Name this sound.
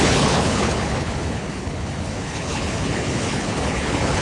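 ocean waves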